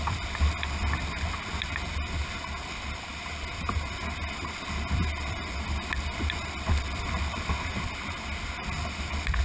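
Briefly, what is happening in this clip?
Whitewater of a class II–III rapid rushing around a canoe, heard from a camera on its deck, with a strong low rumble and scattered sharp clicks throughout.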